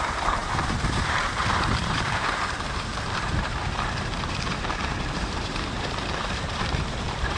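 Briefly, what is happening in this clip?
Skis sliding and scraping over groomed snow, the hiss swelling several times as the skier turns, with wind buffeting the microphone.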